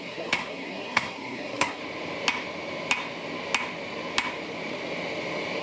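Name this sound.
hammer on anvil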